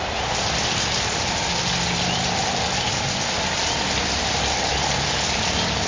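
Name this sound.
rain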